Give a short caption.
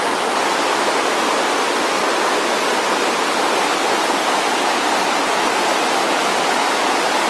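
Swollen, muddy river rushing over rocks in white-water rapids: a loud, steady rush of water with no breaks.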